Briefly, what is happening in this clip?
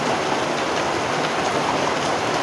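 Steady rain falling, a dense patter of many small drops that keeps an even level throughout.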